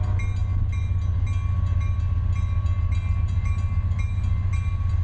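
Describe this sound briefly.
A Canadian Pacific EMD SD60 locomotive's air horn sounds four blasts for a grade crossing, the last two short and close together. Under it the diesel locomotives run with a steady low rumble as they pull the freight train away, and the crossing signal bell keeps ringing.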